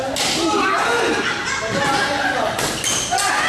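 Badminton rackets hitting a shuttlecock in a rally: sharp cracks, one about half a second in and three close together near the end, echoing in a large hall over people talking.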